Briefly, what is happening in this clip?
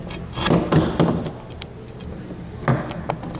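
Grip tape being cut with a knife blade and pressed into place by hand.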